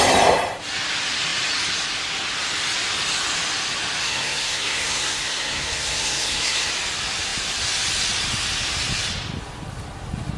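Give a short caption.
Steam locomotive C61 20 passing at close range with its train of old passenger coaches: a loud rush of steam hiss and running gear, with wheels clattering on the rail joints.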